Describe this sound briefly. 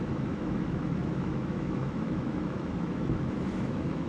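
A steady rushing noise.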